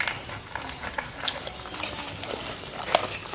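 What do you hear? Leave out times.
Pit bull puppies eating dry kibble, with irregular crunching, licking and clicks of teeth and tongue against an aluminium bowl.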